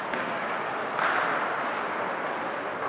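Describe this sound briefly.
Ice hockey game play in an echoing rink: a steady wash of skating and arena noise with several sharp knocks and thuds of stick, puck and boards.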